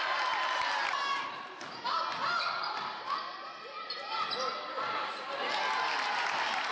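Basketball bouncing on a gym floor during live play, among players' and spectators' voices, with the echo of a large gym. The whole sound drops abruptly near the end.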